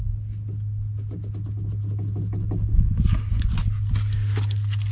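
Hands gripping and rubbing grimy hydraulic hoses in a skid steer's engine bay: a run of scrapes and rustles that grows busier about three seconds in. A steady low hum runs underneath.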